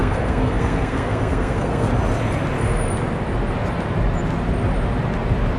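Steady city street background: a low traffic rumble and general outdoor hum, with a few faint clicks and thin high tones.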